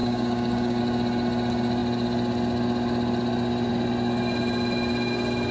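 Electric potter's wheel motor running at a steady speed, giving an even hum with a faint whine.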